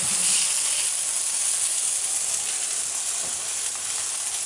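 Thick bone-in ribeye searing in a hot cast iron skillet, sizzling steadily as its fat renders in the pan.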